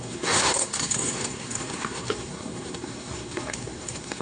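Leather lace being drawn through the lacing holes of a Mizuno baseball glove's trap-eze web. Within the first second or so come a few short hissing swishes as the lace slides through the leather, then several light ticks and handling rustles as the glove is worked.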